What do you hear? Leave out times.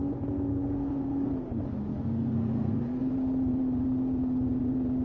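Jet ski engine running, its pitch dipping and rising again with the throttle.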